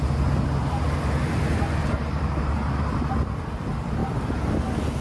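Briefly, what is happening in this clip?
Road traffic heard from a moving bicycle.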